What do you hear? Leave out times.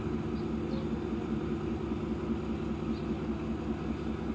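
Pakistan Railways ZCU-30 diesel-electric locomotive's engine running steadily at idle or low power, with an even, rhythmic throb.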